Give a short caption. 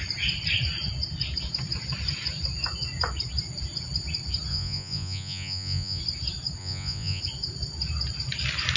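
A steady, high-pitched insect chorus with a pulsing trill, with small birds chirping now and then. A few short, sharp clicks stand out.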